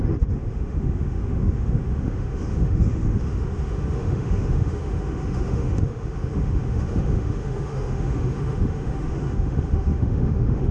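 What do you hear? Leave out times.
Heavy wind buffeting the microphone of a camera carried on a racing bicycle at speed, a steady rushing rumble with no let-up.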